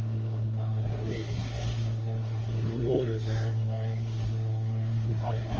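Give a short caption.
A boat's outboard motor running steadily at speed, a constant low drone, with water splashing irregularly against the hull.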